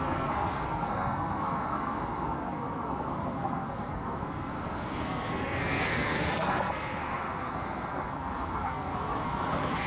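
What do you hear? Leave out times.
Expressway traffic: vehicles passing at speed one after another, each a whoosh of tyre and wind noise that swells and fades, about eight passes over a steady drone of more distant traffic.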